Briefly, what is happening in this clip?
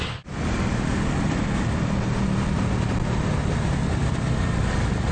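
KTM Duke 390 single-cylinder engine running as the motorcycle rides along at moderate road speed, with wind rushing over the action camera's microphone.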